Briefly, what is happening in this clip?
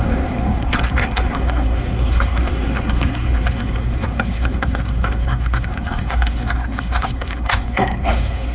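Hand work on a car engine: sharp plastic-and-metal clicks and knocks as tools and engine parts are handled at the number 6 spark plug.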